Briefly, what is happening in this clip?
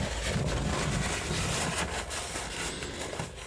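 Paper towel crinkling and rustling as a metal lock-cylinder plug is wiped clean in it, with scattered small clicks and taps from the metal parts being handled.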